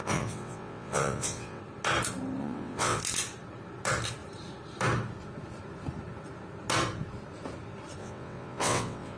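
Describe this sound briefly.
Small steel hand axe chopping into a plank of wood.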